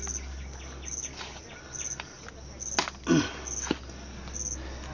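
Large knife chopping through a goonch catfish's head into a wooden block: two sharp chops, about three seconds in and near the end, the first followed by a brief vocal sound. A short high insect chirp repeats about once a second.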